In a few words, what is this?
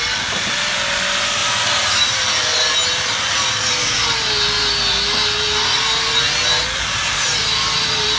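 angle grinder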